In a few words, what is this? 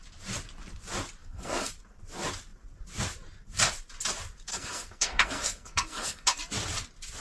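knocks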